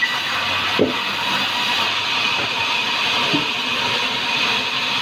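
Sawmill band saw running with a steady, loud noise as a sengon log is fed to the blade, with a single sharp knock about half a second in.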